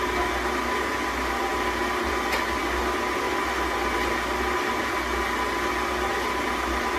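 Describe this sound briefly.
Electric stand mixer running at a steady speed, its motor humming with a steady whine as the beater works through a bowl of boiled potatoes and butter.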